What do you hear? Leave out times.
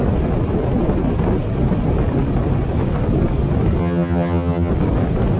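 Harley-Davidson Sportster 883's air-cooled V-twin engine running at a steady cruising speed, mixed with wind rushing over the microphone. The sound holds steady, with no revving up or down.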